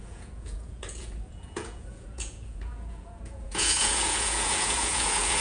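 Clicks and knocks as a mixer-grinder jar is set and locked onto its base. About three and a half seconds in, the electric mixer grinder starts abruptly and runs steadily with a high whine, grinding soaked chana dal into a coarse paste.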